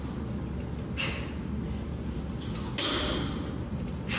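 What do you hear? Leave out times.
Barbell loaded with Rogue bumper plates knocking and clanking with each deadlift rep.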